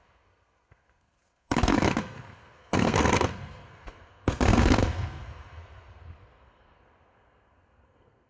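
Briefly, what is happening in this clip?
Aerial firework shells bursting: a string of sharp booms, each trailing off in a rolling echo.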